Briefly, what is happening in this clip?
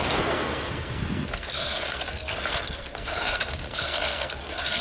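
Sea waves washing on the shore, with wind rumbling on the microphone.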